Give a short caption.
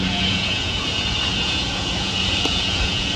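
Distant Arrow Dynamics steel roller coaster train rumbling along its track.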